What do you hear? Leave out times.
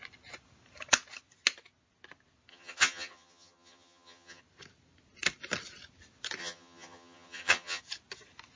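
A We R Memory Keepers Crop-A-Dile Corner Chomper, a hand-squeezed corner-rounding punch, snapping through cardstock corners. It makes about a dozen sharp clicks at irregular intervals, some in quick pairs.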